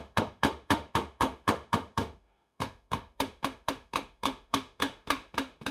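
Non-marring two-faced soft mallet tapping rapidly on the tight-fitting plastic forearm of a Henry X Model rifle, driving it off along the barrel. Steady taps about four a second, with a short pause a little under halfway through before they resume.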